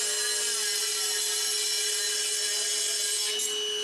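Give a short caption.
Milwaukee 2522-20 M12 Fuel 3-inch cordless cutoff saw running at a steady high whine, with the grinding of its wheel cutting into ceramic tile in two long passes, while the compact vacuum draws dust through the hose on its shroud.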